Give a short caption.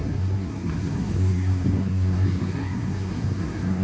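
Kubota DC70 combine harvester's diesel engine running steadily under load while cutting rice, heard from across the field as an even low drone.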